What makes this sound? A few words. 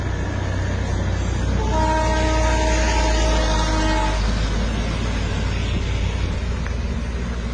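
horn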